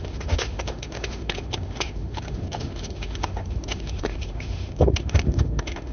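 Footsteps crunching on stones and gravel, a run of irregular crunches and clicks, with a louder cluster about four and a half seconds in.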